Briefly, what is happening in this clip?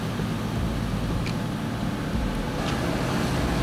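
Mercedes-Benz Unimog truck's diesel engine running as the truck drives along a paved road.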